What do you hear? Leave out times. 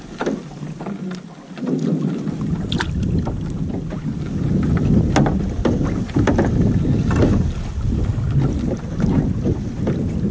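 Wind rumbling on the microphone and water sloshing against the hull of a small open boat, with scattered light knocks.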